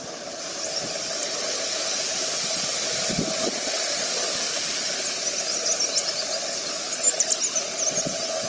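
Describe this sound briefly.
Leaf warblers splashing as they bathe in a shallow tray of water, in short bursts a few times, over a steady hiss.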